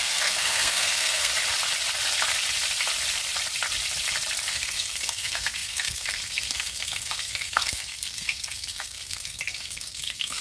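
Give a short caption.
Whole spices (cloves, cinnamon, cardamom, dried red chillies and bay leaf) sizzling in hot oil in a stainless steel kadai.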